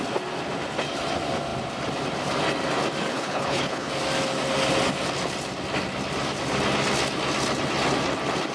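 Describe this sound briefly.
Train running at speed behind a GM-built JŽ 661 'Kennedy' diesel locomotive, heard from an open window: wheels rumble and clack over rail joints, with a steady low drone underneath.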